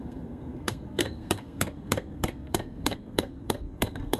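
Blacksmith's rounding hammer striking a red-hot iron bar on an anvil: one blow near the start, then after a pause of about a second and a half a steady run of blows, about three a second.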